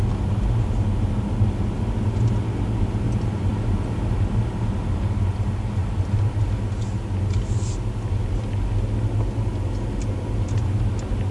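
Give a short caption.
Steady low rumble of a car driving slowly along a rough single-track road, heard from inside the cabin: engine and tyre drone with a few steady engine tones over it. A few brief ticks and rattles come and go.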